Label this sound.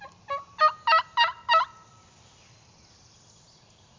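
crow call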